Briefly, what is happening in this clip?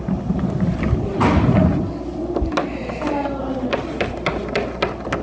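Small plastic Littlest Pet Shop figurines tapped and set down on a wooden surface by hand: a scattered run of light clicks and knocks.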